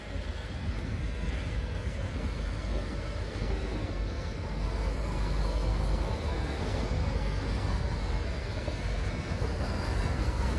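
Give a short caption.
Freight train of autorack cars rolling past at speed.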